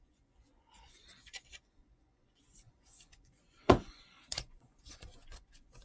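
Baseball trading cards being handled: soft sliding and rustling, with two sharp taps a little under a second apart about four seconds in, the first the loudest.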